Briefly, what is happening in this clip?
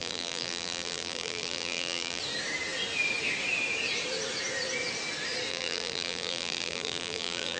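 Ambient wildlife chorus of many overlapping birds chirping and calling over a steady background hiss, waxing and waning.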